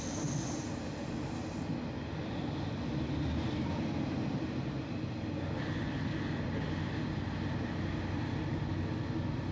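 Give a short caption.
KiHa 40 single-car diesel railcar heard from inside the cabin while running: a steady diesel engine drone over the rumble of the wheels on the track.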